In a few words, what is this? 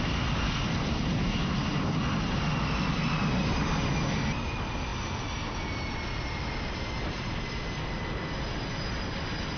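jet engine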